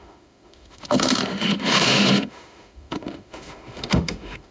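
Handling noise: a loud rustle and scrape lasting about a second, then a few light clicks and a sharp knock as die-cast model cars are moved and set down on a table.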